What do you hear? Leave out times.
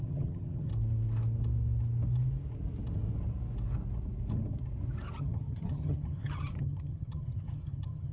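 Car engine and wet-road tyre noise heard from inside the cabin while driving in rain: a steady low rumble.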